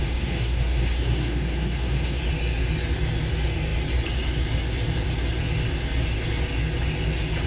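Kitchen faucet running steadily into a bowl of raisins in a stainless steel sink, filling it with rinse water.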